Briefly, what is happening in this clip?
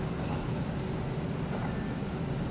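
Steady running noise of a KiHa 75 diesel railcar heard from inside the car: the drone of its Cummins diesel engine and the rumble of wheels on rail, with a faint steady hum, unchanging in level.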